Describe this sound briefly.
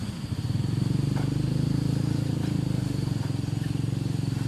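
A zipper and nylon rustling, with short scrapes and clicks as the tent bag is opened.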